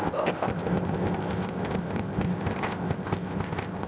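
A Volkswagen MKII Jetta rally car's engine idling steadily, heard from inside the cabin, with frequent light irregular clicks.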